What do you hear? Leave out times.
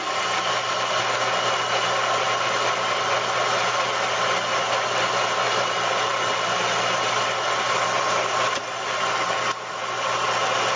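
Enco 9 x 20 bench lathe running in reverse, its motor and gear train making a steady whine.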